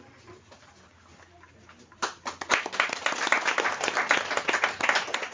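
A crowd of people clapping. It starts about one and a half seconds in and dies away near the end.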